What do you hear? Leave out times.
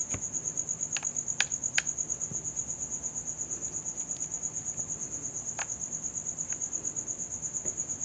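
Crickets trilling steadily at a high, continuous pitch, with a few faint scattered clicks.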